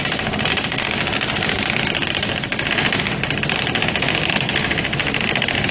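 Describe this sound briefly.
A swarm of Hexbug Nano vibrating micro-robots buzzing and rattling over a tabletop: a dense, continuous fast rattle.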